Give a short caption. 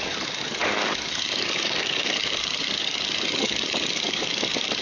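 Boeing N2S-3 Stearman's Continental R-670 seven-cylinder radial engine running steadily at climb power, with air rushing past the open cockpit.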